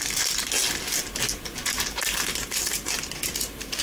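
A Yu-Gi-Oh! Legendary Duelists foil booster pack wrapper crinkling and tearing as it is pulled open by hand: a rapid run of sharp crackles that dies away near the end.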